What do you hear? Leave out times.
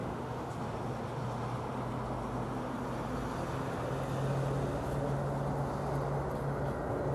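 A steady low motor hum over a rumbling background noise.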